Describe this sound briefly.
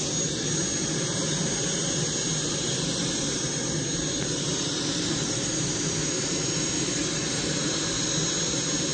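A radio-controlled model jet's small turbine engine running at a steady speed, a constant high whine over a deep rushing noise.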